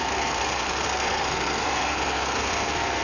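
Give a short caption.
An engine-driven pump runs steadily, feeding the disinfectant spray hose.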